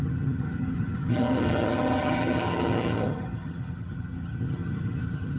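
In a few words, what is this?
train horn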